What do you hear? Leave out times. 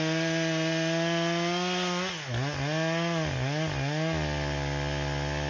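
Echo CS-620PW two-stroke chainsaw cutting through shortleaf pine logs, its engine pitch sagging under load and rising again as the throttle and cut change.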